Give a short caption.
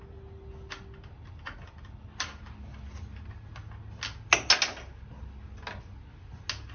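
Small metal parts clicking and clinking as a flange washer and arbor bolt are fitted by hand onto a miter saw's spindle.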